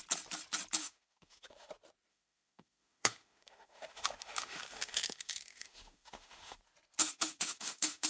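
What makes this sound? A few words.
clicking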